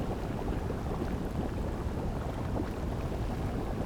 São Miguel-Azores-Portugal, Caldeira Velha, Fumarola-natural boilling water